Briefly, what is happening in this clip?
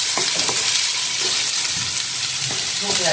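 Grated carrot and onion sizzling steadily in hot oil in a metal kadhai while being stir-fried.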